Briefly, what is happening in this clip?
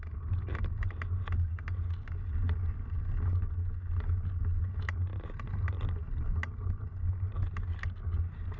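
Low rumble with constant rattling and knocking from a camera mounted on a bike riding a rough dirt trail.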